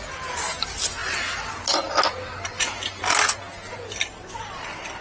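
Metal tools and stainless pipe fittings being handled: two sharp metallic clicks about two seconds in, then a short scrape, among lighter clinks.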